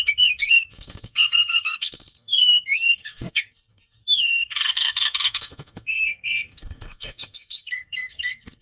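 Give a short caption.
A caged male brown-chested jungle flycatcher (sikatan rimba dada coklat) singing: two brief notes, a short pause.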